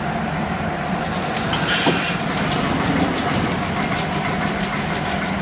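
FOREL vertical insulating-glass line running with a steady mechanical hum from its motors and conveyor rollers as a glass sheet is carried through. A high whine stops about two seconds in, and light ticks follow.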